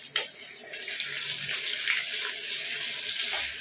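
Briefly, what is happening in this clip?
Eggplant pieces sizzling steadily as they shallow-fry in hot oil in a kadhai.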